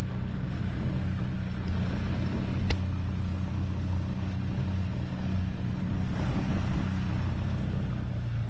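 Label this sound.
outboard motor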